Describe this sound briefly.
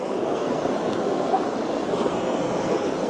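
Mountain stream running over rocks and small cascades: a steady, even rush of water.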